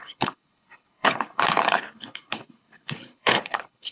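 Hand tools clattering and clicking during engine work: a string of sharp, irregular knocks, densest between one and two seconds in, with a few scattered ones after.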